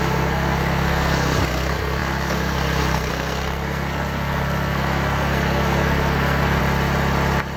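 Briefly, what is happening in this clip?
Chainsaw running steadily under load, ripping a log lengthwise into timbers. The engine note holds even.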